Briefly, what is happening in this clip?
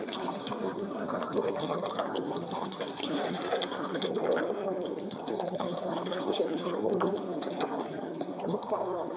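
Running water gurgling and trickling, a soft, steady burble with small drips and splashes.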